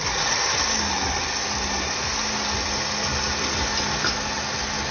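Countertop electric blender switching on and running steadily, puréeing tomatoes, peppers, onions and crayfish with water, its motor giving a steady hum under the whir of the blades.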